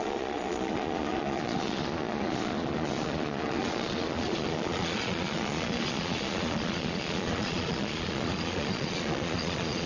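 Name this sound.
freight train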